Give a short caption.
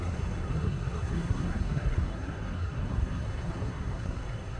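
City street traffic: motorbikes, tuk-tuks and cars running by over a steady low rumble.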